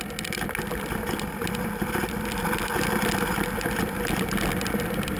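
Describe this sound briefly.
Maxx Huraxdax fat bike riding a loose gravel track: tyres crunching over stones and the bike rattling and jolting over the rough surface, with a continuous rush of riding noise.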